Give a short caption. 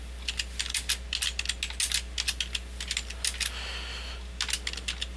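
Computer keyboard typing: a run of quick keystrokes.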